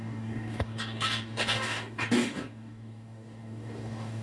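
Metal kitchenware clattering against a cooking pot: a click, then a quick run of sharp clinks and knocks over about a second and a half, over a steady low hum.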